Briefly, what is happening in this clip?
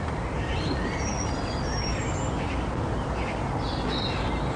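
Small songbirds chirping and calling over a steady outdoor background hiss.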